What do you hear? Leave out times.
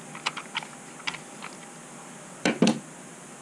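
Small clicks and taps of a Scotty fish finder mount and Garmin fish finder holder being handled and fitted together by hand.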